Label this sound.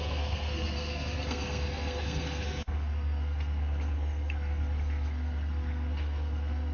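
vehicle engine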